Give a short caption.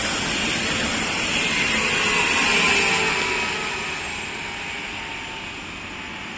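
PKP Intercity ED160 (Stadler FLIRT) electric multiple unit passing close by. Wheel-and-rail noise swells as it nears and fades as it moves away, with whining tones that fall in pitch as it goes by.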